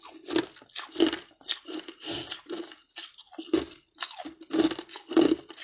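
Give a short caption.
Close-up mouth sounds of a person chewing something hard and crunchy.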